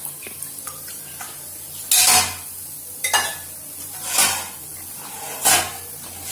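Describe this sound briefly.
Wire-mesh skimmer clinking against a steel kadhai as fried golgappe are scooped out of the oil.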